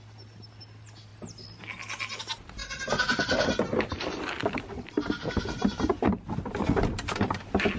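Goats bleating, starting about three seconds in, amid knocking and rustling.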